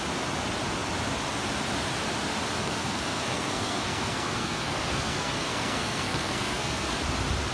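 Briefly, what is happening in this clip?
Waterfall and creek cascade: a steady, loud rush of falling water with no change throughout.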